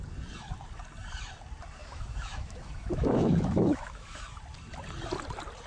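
Low rumbling wind and water noise on the microphone, with a louder burst of noise about three and a half seconds in.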